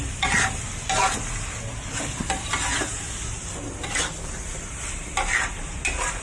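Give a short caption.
Metal spatula scraping and clinking against a metal wok while stir-frying, over a steady frying sizzle.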